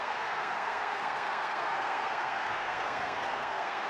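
Football stadium crowd cheering a goal: a steady, even wash of many voices and applause.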